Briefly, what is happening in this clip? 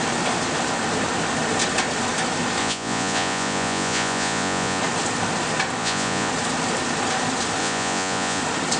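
Steady heavy rain from a thunderstorm, with scattered sharp ticks of drops striking close by.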